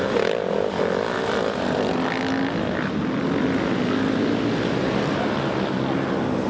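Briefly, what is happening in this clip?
Several sport quad bike (ATV) engines racing on the track, revving hard and easing off, their pitch rising and falling as they pass.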